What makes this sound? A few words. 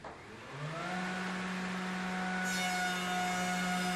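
saw machine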